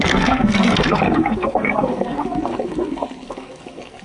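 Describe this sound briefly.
Scuba diver's exhaled breath bubbling out of the regulator, heard underwater.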